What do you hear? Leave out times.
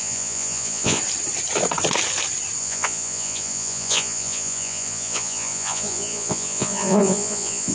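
Steady high-pitched chirring of insects throughout.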